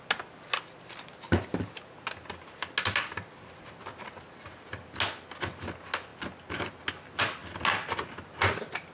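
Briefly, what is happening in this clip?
Irregular string of sharp plastic clicks and snaps as an HP Stream 13 laptop's plastic display lid is pried apart and handled, its clips releasing and parts knocking together.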